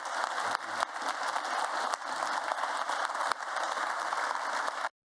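Audience applauding: dense, even clapping from a large seated crowd, cut off suddenly about five seconds in.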